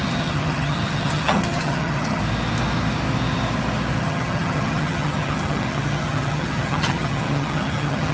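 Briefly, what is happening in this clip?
Tractor engine running steadily as it powers a hydraulic grapple crane on a forestry trailer that is loading logs.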